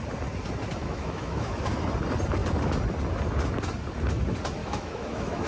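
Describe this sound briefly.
Kalka–Shimla narrow-gauge toy train running, heard from aboard: a steady rumble of the carriage with irregular clicks of the wheels on the rails.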